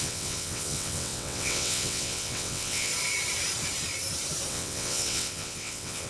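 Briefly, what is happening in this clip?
Open-top hopper wagons of a long coal train rolling past on a curve: a steady rumble and clatter of wheels on rail, with a thin high wheel squeal that comes and goes several times.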